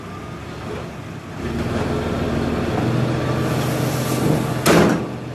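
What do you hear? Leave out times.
Loaded dump truck's diesel engine idling.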